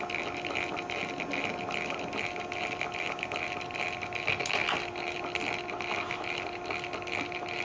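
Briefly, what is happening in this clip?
Model eccentric punch press running, belt-driven by a small model electric motor: a steady motor hum with the press's light, rapid mechanical clatter.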